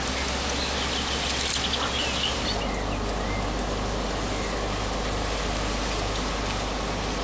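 Steady riverside outdoor background hiss with faint bird chirps, and a few small clicks about one and a half seconds in.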